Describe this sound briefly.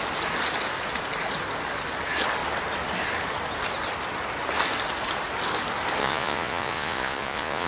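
Steady wash of harbour water with wind buffeting the microphone, broken by a few brief clicks.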